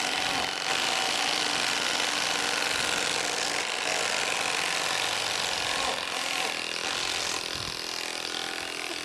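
Two 12-volt cordless impact drivers, a brushless DeWalt and a brushed Bosch, running together in reverse into wood, making a steady, loud mechanical rattle without a break.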